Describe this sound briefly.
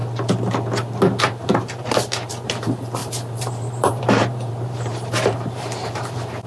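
Irregular light clicks and taps of small hard parts and tools being handled, over a steady low hum.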